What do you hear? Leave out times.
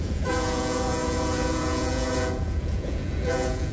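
Freight locomotive's air horn blowing for grade crossings: long blasts with a short one.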